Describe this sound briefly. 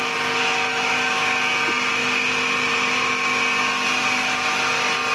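FFC-45 disk mill running at full speed on a test run.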